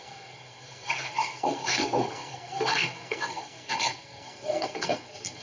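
Wooden spatula scraping and stirring peanut powder into hot jaggery syrup in a nonstick kadai, in irregular strokes that start about a second in, as the mixture thickens into burfi dough.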